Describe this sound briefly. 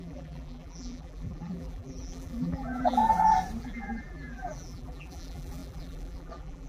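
Chickens clucking and calling.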